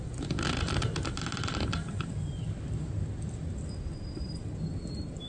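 Near quiet outdoors, broken about half a second in by a second or so of close rustling and rapid clicking handling noise. After that a few faint, short high chirps, small birds in the woods.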